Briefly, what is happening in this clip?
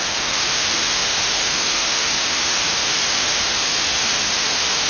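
Steady, loud hiss of static white noise at an unchanging level, with no machine, voice or other sound audible through it.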